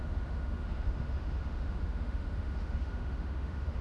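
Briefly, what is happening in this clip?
Steady low outdoor rumble with a faint steady high tone running through it.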